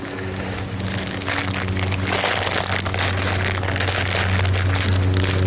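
Old plastic bag crinkling and crackling as it is pulled from the dirt and handled. It gets louder about a second in, over a faint steady low hum.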